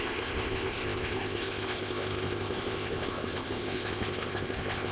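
Vehicle engine running steadily, a constant low drone with no changes in speed.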